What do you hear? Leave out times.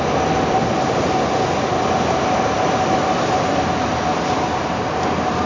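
Steady city street noise of traffic, with a faint whine running through most of it and sinking slowly in pitch.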